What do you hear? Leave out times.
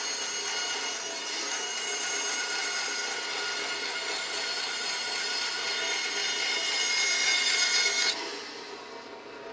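Bandsaw cutting an angle through a pine board: a steady, dense sawing noise with a ringing whine from the blade.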